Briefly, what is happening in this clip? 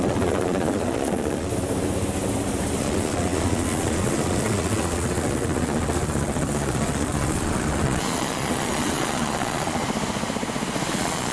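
Military attack helicopters running: steady turbine and rotor noise. The sound changes character abruptly several times as different helicopter shots follow one another.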